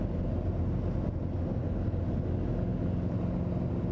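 Socata TB10 Tobago's four-cylinder Lycoming engine and propeller running steadily at full takeoff power in the climb just after liftoff, heard from inside the cabin.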